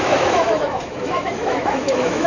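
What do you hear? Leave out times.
Indistinct chatter of other people talking in a busy fast-food restaurant.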